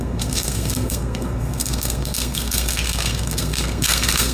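Paper crinkling and rustling as it is handled, a scatter of small crackles with a louder cluster near the end.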